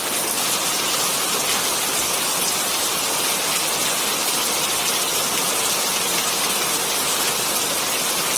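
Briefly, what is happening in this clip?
Steady rain falling on tree leaves, an even hiss of many drops that does not change.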